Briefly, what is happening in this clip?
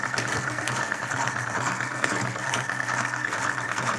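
Electric 12-volt cigarette tube-filling machine, lever-operated and hopper-fed, running steadily: its small motor whirs with a fast, even mechanical rattle as it fills tubes.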